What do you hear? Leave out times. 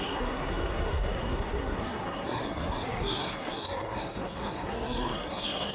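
Small songbirds twittering and trilling, high-pitched, on and off, including runs of fast repeated short notes, over a steady outdoor background hiss.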